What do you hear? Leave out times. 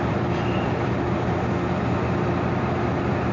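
D19E diesel-electric locomotive running as it creeps slowly along the station track, its engine a steady low drone.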